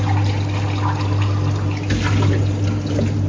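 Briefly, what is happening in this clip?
Stovetop moka pot on the boil, gurgling and sputtering in irregular spurts as the coffee is forced up into the upper chamber.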